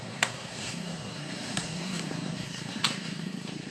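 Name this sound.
knocks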